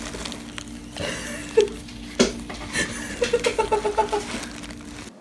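Plastic bubble wrap crinkling and rustling as a cat paws at it from underneath, with scattered light taps and a sharper click about halfway through. A short run of soft pitched squeaks comes about two-thirds of the way through.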